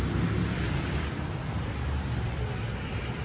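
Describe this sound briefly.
City road traffic.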